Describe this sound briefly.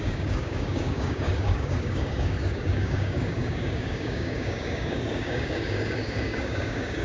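Double-stack intermodal container well cars of a long freight train rolling past on the main track: a steady, continuous low rumble of steel wheels on rail.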